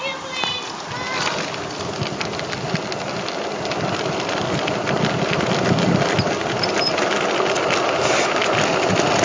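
Light footsteps on asphalt with a low outdoor rustle, growing slowly louder toward the end.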